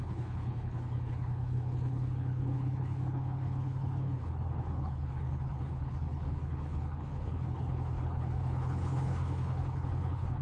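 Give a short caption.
2016 Camaro SS's 6.2-litre V8 heard from inside the cabin, accelerating up to highway speed.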